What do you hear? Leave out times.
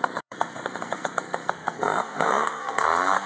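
1980 Puch Newport II moped's small two-stroke engine running through an aftermarket street cheater exhaust pipe, loud and raspy. It is revved up and down with the throttle several times, settling between blips into a fast, evenly pulsing idle.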